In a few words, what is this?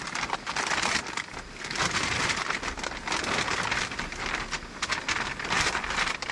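river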